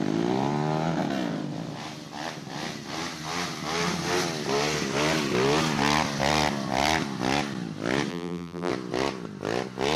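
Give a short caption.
Trail motorcycle engine revved hard again and again, its pitch rising and falling in quick surges, while the rear wheel spins in mud on a steep hillclimb.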